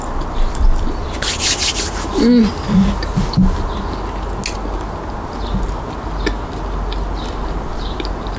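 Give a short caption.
Eating sounds from a crusty baguette sandwich.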